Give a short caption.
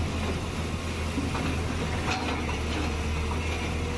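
Tata Hitachi crawler excavator's diesel engine running steadily under working load as the bucket digs into a pile of broken rock.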